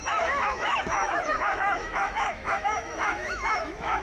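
Harnessed sled dogs (huskies) barking and yipping rapidly, several short calls a second that rise and fall in pitch and sometimes overlap. It is the eager yapping of sled dogs held back at the start, keen to run.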